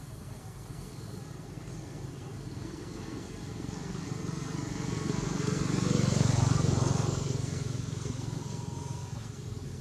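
A motor vehicle driving past, its engine growing louder to a peak about six seconds in and then fading away.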